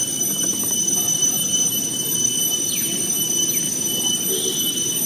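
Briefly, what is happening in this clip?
Outdoor ambience dominated by a steady, high-pitched insect drone, with a low background rumble beneath it.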